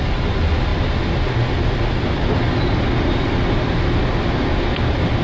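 Steady, even rush of airflow and air-conditioning noise on the flight deck of an Airbus A340-300 on final approach with the landing gear down and flaps at 3. A faint click about four and a half seconds in.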